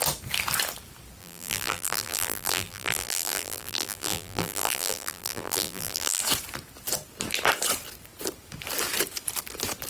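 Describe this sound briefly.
Hands squeezing, stretching and folding glossy slime, making a run of sharp, wet clicks and pops.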